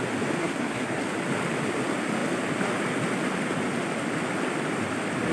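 Steady rush of a muddy river swollen with floodwater, flowing fast over and around rocks.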